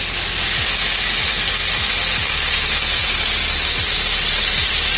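Butter and olive oil sizzling steadily as they heat in a frying pan.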